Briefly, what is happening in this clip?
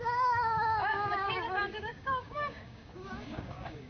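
A young child's voice.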